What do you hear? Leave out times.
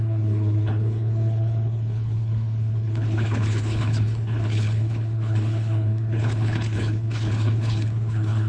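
Tigercat 855C harvester running steadily with a constant low engine hum and a whine from its hydraulics. The LogMax 7000 processing head handles hardwood stems, with frequent sharp cracks and splintering of wood.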